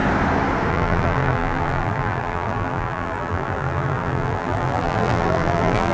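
A steady low mechanical hum over a constant rumble. One humming tone comes in about half a second in and drops away near the end.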